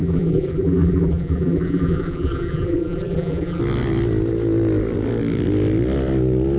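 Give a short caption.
Pit bike engine heard on board, revving hard and easing off over and over as it is raced round a dirt track; its pitch climbs through each gear and drops back at shifts and turns.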